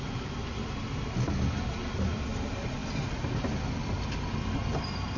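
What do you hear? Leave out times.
Batter-coated vadas deep-frying in a large iron kadhai of hot oil: a steady low rumble with oil sizzling, and a few light clicks of the metal skimmer.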